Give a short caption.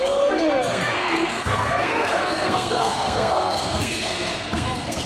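Basketball being dribbled on a hardwood gym floor during play, under indistinct shouts from players and spectators, all echoing in a large gymnasium.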